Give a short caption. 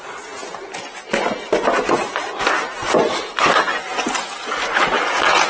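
Dust collector parts and packaging being handled by hand while unpacking: irregular rustling with scattered clicks and knocks.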